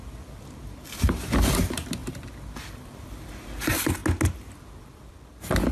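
Light plastic knocks and clatters from a small swing-lid trash bin as a cat climbs on it. There is a cluster about a second in, a quick run of four or so around four seconds, and one more near the end.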